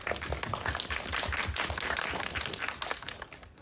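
Audience applause: many hands clapping together, thinning out and fading in the last second.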